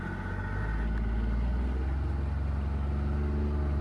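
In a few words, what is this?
car engine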